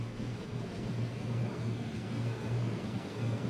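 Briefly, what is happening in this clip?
Dark ambient horror-score drone.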